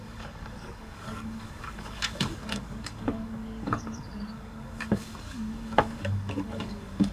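Scattered clicks and light knocks of hands working the wiring and red plastic housing parts of an Eta Neptun vacuum cleaner, over a faint steady hum.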